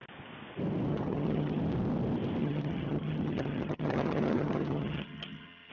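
Thunderstorm on an outdoor nest camera's microphone: a loud rush and rumble comes in about a second in, lasts about four seconds, then eases back to a steady lower noise.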